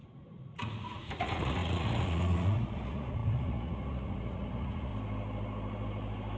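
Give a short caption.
Perkins diesel engine of a 20 kVA generator set starting.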